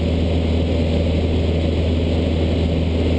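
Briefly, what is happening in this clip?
Single-engine Cessna's piston engine and propeller running at a steady setting in level flight, a constant drone with no change in pitch.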